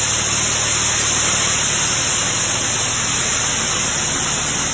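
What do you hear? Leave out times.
Barley grain pouring out of a gravity wagon's chute into a plastic bucket: a steady, rain-like hiss, with a low hum underneath.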